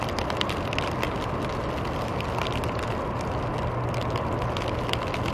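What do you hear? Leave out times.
Snowstorm ambience in a conifer forest: a steady hiss with many light ticks of falling snow landing on branches, over a faint low rumble.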